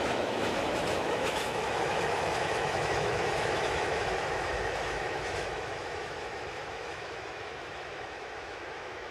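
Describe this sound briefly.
Long freight train of tank and covered wagons rolling past close by.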